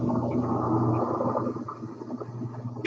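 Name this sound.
rushing water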